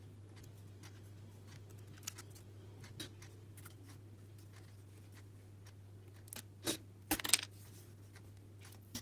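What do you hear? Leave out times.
Small laser-cut plywood puzzle pieces clicking and snapping as they are handled and pressed together by hand.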